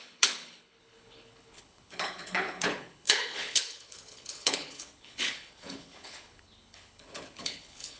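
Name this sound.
hammer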